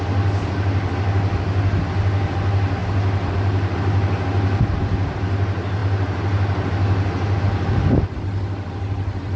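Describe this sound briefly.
A steady low hum, like a running motor.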